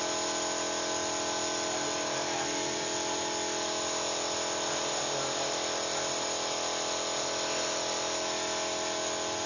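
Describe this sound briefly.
Machinery running steadily: a continuous whine over a hum, unchanging throughout.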